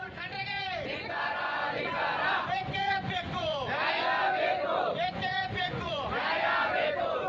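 A crowd of protesters shouting slogans together, loud rising-and-falling calls repeated about once a second.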